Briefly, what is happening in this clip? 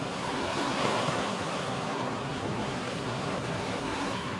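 Heavy ocean surf breaking against and washing over a sandstone rock shelf: a continuous rush of whitewater.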